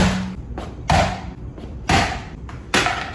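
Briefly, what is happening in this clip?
A packet of dry instant ramen being smashed with a kitchen utensil.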